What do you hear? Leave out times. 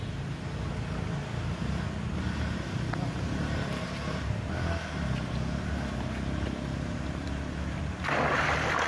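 Monkeys splashing as they swim in shallow water.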